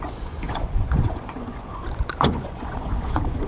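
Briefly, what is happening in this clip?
Scattered clicks and knocks of gear being handled in an aluminum fishing boat.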